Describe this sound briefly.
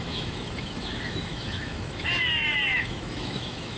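Outdoor bird chorus: many small chirps throughout.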